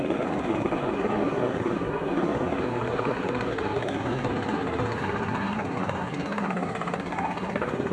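A boat engine running steadily with an even low drone, heard from on board while the boat moves along.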